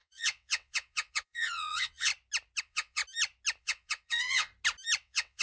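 Ground squirrel calling in a rapid series of sharp, falling chirps, about five a second, typical of its repeated alarm call. Two longer, drawn-out calls break the series, and the chirps turn softer and shorter near the end.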